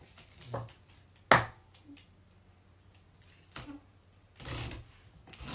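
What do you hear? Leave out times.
Knocks and rubbing of a person's hands, legs and body against a dance pole while climbing and spinning on it.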